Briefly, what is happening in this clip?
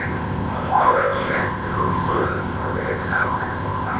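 Indistinct voices talking over a steady low hum, with a faint steady tone running under them.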